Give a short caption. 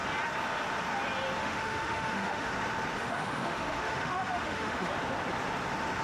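Steady city street noise of traffic, with a constant high hum running under it and indistinct voices.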